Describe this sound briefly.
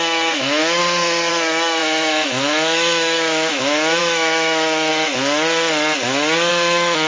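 Chainsaw running hard, as in cutting wood.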